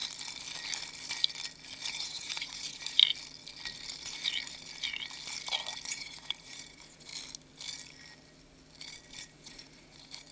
Sound effects > Human sounds and actions
Stirring ice in water
Stirring thin icy shards in a glass of water
cubes, ice, liquid, shards, stirring